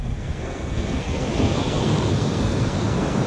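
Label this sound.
ocean surf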